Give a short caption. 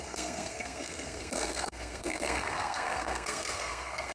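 Two glass marbles rolling through a marble run of aluminium channel, clear plastic tubing and a wooden wavy slope.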